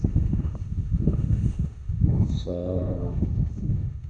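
Footsteps on soil and wind buffeting the microphone as the camera is carried along a row of young corn: a steady jumble of uneven low thumps and rumble, with a short spoken word near the end.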